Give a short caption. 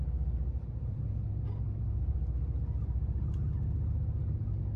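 Steady low rumble of a boat's engine running at idle, with a few faint clicks over it.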